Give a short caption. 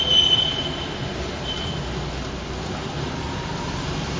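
A 1977 Plymouth Fury's engine idling steadily as a low hum, with the car standing still.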